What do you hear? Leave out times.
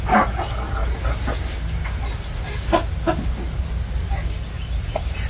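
Chickens clucking softly: a scattering of short, separate clucks.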